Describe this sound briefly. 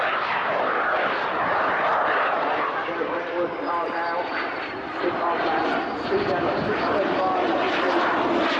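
Saab JAS 39C Gripen fighter's single Volvo RM12 afterburning turbofan roaring loudly and steadily as the jet manoeuvres overhead.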